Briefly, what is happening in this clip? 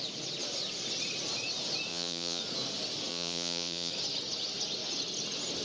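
Many caged canaries chirping and trilling together, a dense continuous twitter over a steady low hubbub of the hall.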